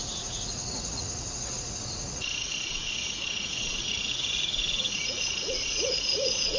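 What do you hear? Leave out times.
Insects chirring in a steady, pulsing chorus.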